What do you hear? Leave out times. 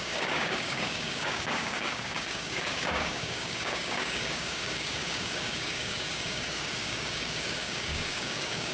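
Kitchen tap running steadily into a stainless-steel sink, a constant hiss of water.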